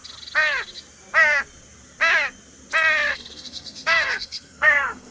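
A crow cawing in a steady series: about eight harsh caws, a little under a second apart, each dropping slightly in pitch at its end.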